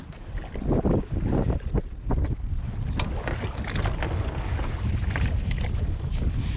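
Wind rumbling on the microphone over sea water lapping at a small boat, with scattered short knocks and splashes as a drop line of fish is hauled in over the gunwale.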